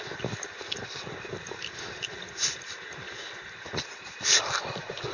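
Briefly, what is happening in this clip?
Irregular crunching of paws and feet in snow as Great Dane puppies romp, mixed with rustle and bumps from a handheld camera.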